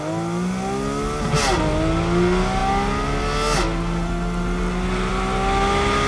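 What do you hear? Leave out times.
Porsche 718 Cayman GT4 RS's naturally aspirated 4.0-litre flat-six accelerating hard on track. The engine note climbs steadily.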